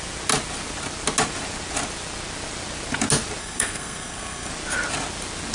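Metal pick clicking against the inside of a ThinkPad laptop's damaged USB port as it prises at the broken insert: about six sharp, irregular clicks.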